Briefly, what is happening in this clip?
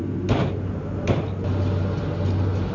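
Cleaver chopping a raw goose on a thick wooden chopping block: sharp single blows at irregular intervals, about nine in all, over a steady low hum.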